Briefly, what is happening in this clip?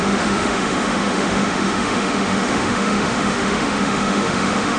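Steady background hum and hiss with a thin, high steady tone, even throughout and with no separate sounds standing out.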